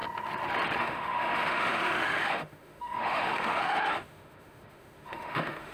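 Tamiya CC-01 RC car's electric motor and gearbox whirring in two bursts of throttle, each cutting off sharply. Then a single knock a little before the end.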